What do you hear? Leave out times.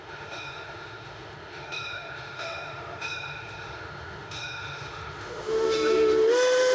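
1920 Baldwin steam locomotive's chime whistle sounding two long blasts at a grade crossing, several notes at once.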